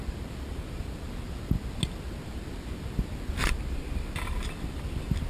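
A kicking foot strikes a football held on a tee once, a single sharp thump about three and a half seconds in, heard from some distance. There are a couple of fainter clicks shortly before it.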